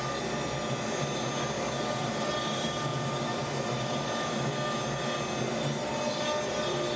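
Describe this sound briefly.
A dust collector drawing wood shavings up a grounded hose from a CAMaster Stinger CNC router, running with the router.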